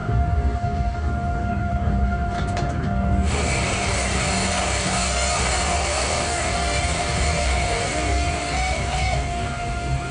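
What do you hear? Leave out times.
Locomotive running light along the track, heard from inside the cab: a steady low rumble of wheels on rail with a few steady whining tones and an occasional click.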